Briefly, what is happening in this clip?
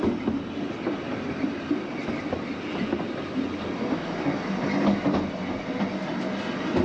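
Narrow-gauge railway carriage running along the line, its wheels clicking and rattling over the track, heard from the open carriage window.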